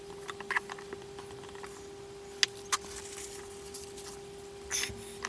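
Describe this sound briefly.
Scattered light metallic clicks and clinks from pliers and small threaded pins against steel press plates as the pins are screwed in by hand, over a faint steady hum.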